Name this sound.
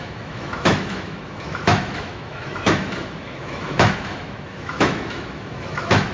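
forging hammer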